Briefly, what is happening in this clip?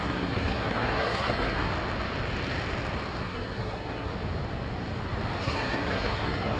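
RS-25 liquid-hydrogen/liquid-oxygen rocket engine firing in a ground hot-fire test: a steady, loud rushing noise with no pitch to it, swelling and easing several times.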